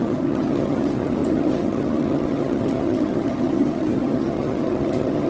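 Steady hum of kitchen machinery running without change, with a few faint light taps as tomato slices are laid on flatbread.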